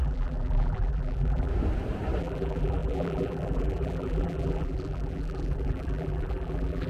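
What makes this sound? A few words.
underground train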